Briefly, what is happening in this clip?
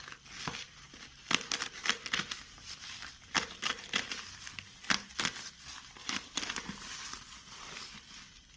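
Plastic bubble-wrap packaging crinkling and crackling as a utility knife slits it and hands pull it apart, in irregular sharp crackles.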